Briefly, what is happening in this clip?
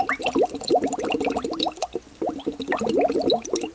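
Water bubbling and gurgling.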